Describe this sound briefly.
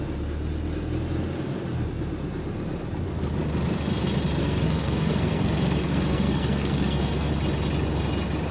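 Bus engine running as the bus drives, heard from inside the cabin with loose interior parts rattling throughout.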